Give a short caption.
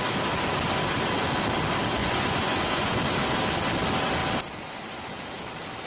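Helicopter in flight heard from the open door-gunner position: steady rotor and engine noise with rushing wind.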